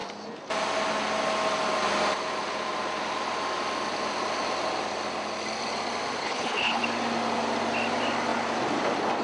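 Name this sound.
RC truck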